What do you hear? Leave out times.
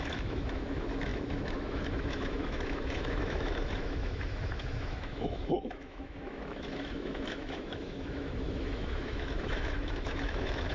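Continuous rush of wind and tyre noise from a YT Decoy mountain bike riding a dirt trail, picked up by an action camera on a full-face helmet's chin.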